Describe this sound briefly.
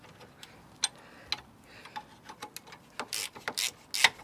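Ratchet spanner clicking as the 15 mm nuts and bolts holding the shock absorber anchor point to a van's front bottom arm are undone: a few scattered clicks.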